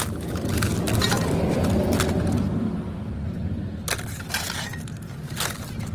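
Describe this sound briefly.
Discarded mobile phones, screens and plastic housings clattering and clinking against each other in a cardboard box as a hand rummages through them and lifts pieces out, many sharp clicks and knocks throughout.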